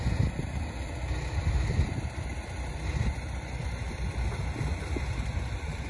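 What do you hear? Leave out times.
Wind rumbling and buffeting on the microphone outdoors: a loud, steady rushing noise with gusty low-end surges.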